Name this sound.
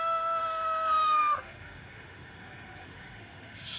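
rooster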